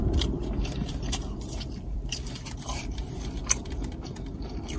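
Close-up chewing of Chinese takeout food, with scattered soft crunches and wet mouth clicks over a low steady hum.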